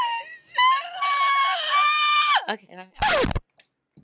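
A woman making long, very high-pitched, sliding squeals and whimpers in play, then saying "okay" and giving a short, loud laugh near the end that blasts into the microphone.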